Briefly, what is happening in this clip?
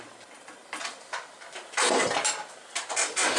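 Tools and small metal objects clinking and rattling on a wooden workbench as they are handled.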